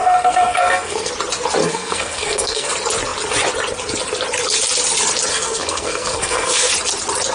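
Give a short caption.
Water trickling and splashing in small irregular spatters.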